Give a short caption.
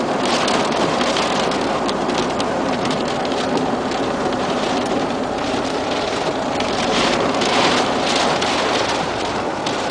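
Heavy storm rain and wind on a car, heard from inside the car. A steady rushing noise runs throughout.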